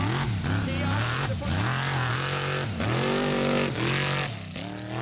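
Formula Offroad buggy's engine revving hard at full throttle. The revs climb and drop sharply several times as the driver blips and feathers the throttle while sliding through loose sand.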